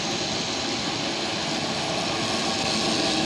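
Articulated trolleybus approaching and drawing alongside, its electric drive and tyres growing steadily louder.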